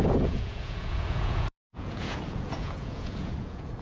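Wind buffeting the microphone outdoors as a low rumbling hiss. It breaks off in a brief gap of total silence a little under two seconds in, then carries on quieter and steadier.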